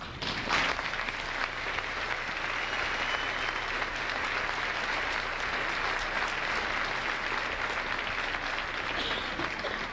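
Audience applauding, a dense steady clapping that swells up about half a second in and tapers off near the end.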